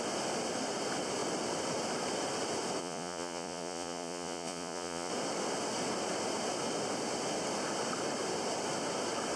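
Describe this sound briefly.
Steady rush of flowing river water, an even noise that does not change.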